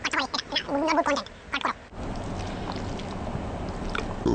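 A man's voice for about two seconds, then a steady, rough, gurgling throat and mouth noise as he eats, ending in a short loud burst near the end.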